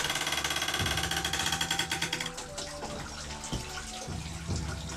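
Wooden lever press squeezing malt-sugar liquid out of mashed glutinous rice, with the liquid running into the barrel below: a fast, even pulsing noise that fades down after about two and a half seconds.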